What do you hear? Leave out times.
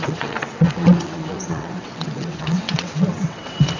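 Sheets of paper and a folder being handled and turned over at a table: rustling with irregular sharp clicks and taps, over a low murmur of voices.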